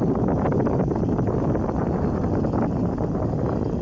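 Wind buffeting the microphone: a steady rumble with a fine, constant crackle.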